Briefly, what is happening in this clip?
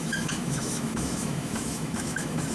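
Marker writing on a whiteboard: faint, short scratchy strokes and small squeaks, over a low steady room hum.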